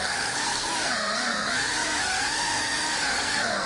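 Brushless motors and ducted propellers of a GEPRC Cinelog 35 cinewhoop FPV drone whining in flight. The pitch dips and climbs again several times as the throttle changes.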